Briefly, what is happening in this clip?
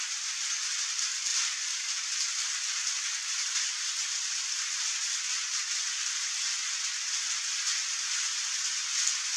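Steady rain falling, an even hiss with a few faint separate drop taps.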